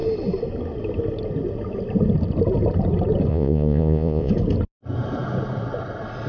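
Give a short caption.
Underwater sound of scuba divers breathing through their regulators.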